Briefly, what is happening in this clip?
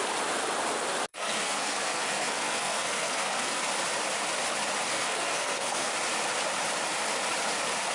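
Natural stream running.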